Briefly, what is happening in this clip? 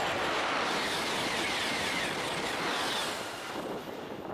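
TGV Réseau high-speed electric trainset passing close by at speed.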